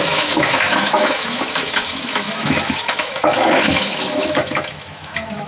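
Oil sizzling in a non-stick frying pan, with a metal spatula scraping and clicking against the pan as fried pieces are turned and lifted out. The sizzling grows quieter about four and a half seconds in.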